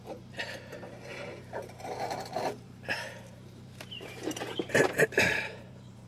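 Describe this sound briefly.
Irregular metal clinks and clatter from a breaker bar with a flexible head and a socket working the strap-tensioning bolt on a mobile-home earth anchor head, turned in half turns to tighten the strap.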